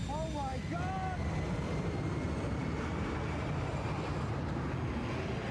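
A man's brief shout near the start, then the loud, steady noise of a large airplane's engines at takeoff power, with a faint rising whine in it.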